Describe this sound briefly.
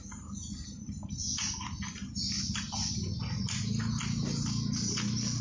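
Close-up eating sounds of a meal taken by hand: chewing, lip smacks and clicks as fingers pick through rice and beef on a banana-leaf plate.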